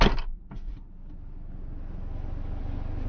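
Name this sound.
car door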